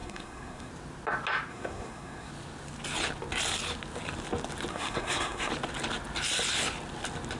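Two sharp knocks about a second in, then a spatula scraping and stirring soft creamed butter-and-sugar cookie dough around a ceramic mixing bowl, working in vanilla extract.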